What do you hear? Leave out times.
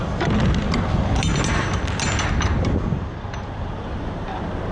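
Semi-truck diesel engine running as the rig moves slowly, heard from beside the open driver's window, with scattered sharp knocks and clatters.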